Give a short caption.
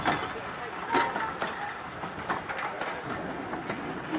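British Rail Mark 1 passenger coaches rolling past at low speed, their wheels clicking irregularly over rail joints with a few brief squeaks.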